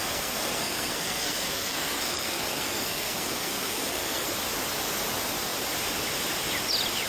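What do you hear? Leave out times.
Steady outdoor hiss of moving air and water.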